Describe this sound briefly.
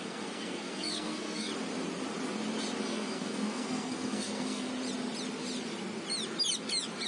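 Rose-ringed parakeets giving short, sharp high calls in scattered bursts, over a steady background hum.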